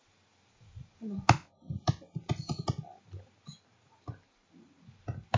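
Computer keyboard keys clicking in an irregular run of separate taps as lines of code are deleted and edited. The clicking starts about a second in, and one stroke about one and a half seconds in is louder than the rest.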